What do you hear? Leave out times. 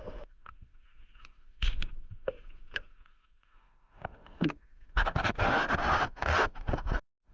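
Water heard through a camera held underwater and at the surface.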